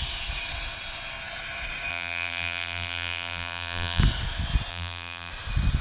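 Outdoor beach ambience: a steady hiss with a faint, thin high whine, and low rumbling gusts of wind on the microphone about four and five and a half seconds in.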